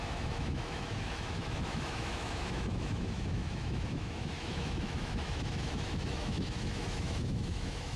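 Loud wind buffeting the microphone, a steady rushing that covers most else, with goods wagons and a brake van rolling slowly past underneath it.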